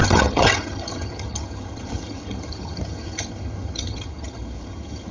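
Lego Beyblades, spinning tops built from Lego, launched into a plastic stadium: a few sharp clacks within the first second as they land, then a faint hiss with occasional small ticks as they spin.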